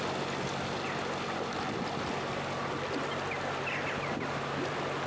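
Motor boat's engine running steadily at slow cruising speed, a low even hum over the wash of water along the hull.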